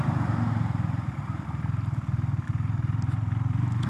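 KTM Duke 390's single-cylinder engine running under light throttle at low road speed, a steady rapid pulsing exhaust note.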